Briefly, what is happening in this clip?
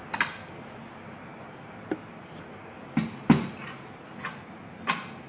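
Irregular sharp clicks and knocks of a screwdriver and of an electric dry iron's plastic housing and chrome soleplate being handled as the iron is taken apart.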